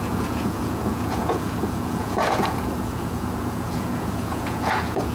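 Dry-erase marker writing on a whiteboard: a few short marker strokes, about a second and a half, two and four and a half seconds in, over quiet room tone.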